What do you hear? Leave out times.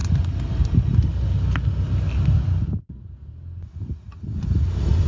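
Car tyre rolling slowly over asphalt and crushing plastic swim goggles.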